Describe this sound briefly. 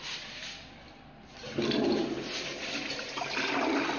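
Gerber tank toilet flushing.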